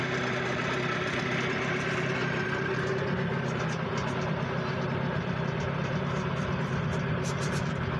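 Boat engine running steadily, an even mechanical hum.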